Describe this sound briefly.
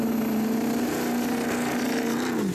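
Diesel pickup trucks drag racing, their engines at full throttle in a loud steady drone.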